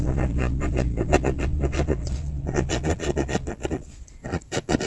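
A coin scraping the coating off a scratch-off lottery ticket in quick repeated strokes. The strokes thin out to separate scrapes about three and a half seconds in.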